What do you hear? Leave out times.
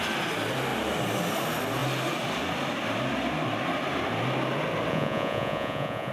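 Twin-engine jet airliner on final approach passing low overhead, its engine roar sweeping in pitch as it goes over and away.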